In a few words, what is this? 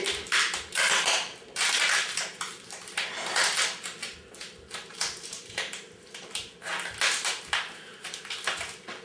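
plastic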